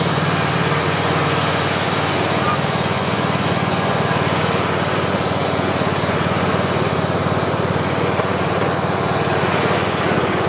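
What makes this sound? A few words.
lawn tractor engine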